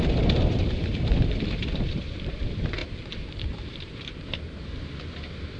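Mountain bike rolling over a rough stony track, heard from a helmet camera: wind buffeting the microphone and tyre rumble, with scattered clicks and rattles. The rumble dies down steadily as the bike slows toward a stop.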